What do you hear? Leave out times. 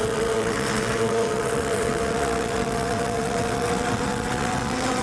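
Suzuki Hayabusa sport bike's four-cylinder engine running at freeway speed under a steady rush of wind noise.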